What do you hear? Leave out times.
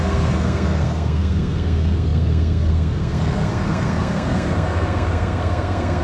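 Diesel engines of a LeeBoy 8500 asphalt paver and the dump truck feeding it, running steadily with a deep, even hum.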